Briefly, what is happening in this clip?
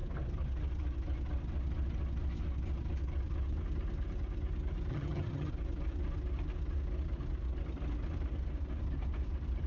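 UTB 445 tractor's diesel engine running steadily, heard from inside the tractor's cab.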